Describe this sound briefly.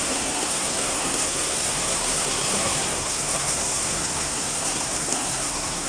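Mobile maize sheller (corn thresher) running steadily under load, shelling cobs, with husks and chaff blowing out of its discharge chute.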